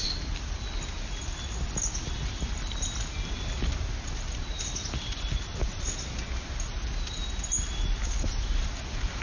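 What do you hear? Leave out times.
Forest ambience of small birds giving many short, very high-pitched chirps over and over, with a faint low rumble underneath.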